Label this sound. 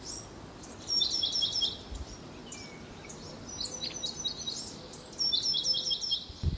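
songbird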